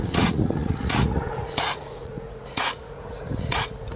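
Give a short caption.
Handheld gas torch burning while heat-shrink tubing is shrunk onto a crimped battery-cable terminal.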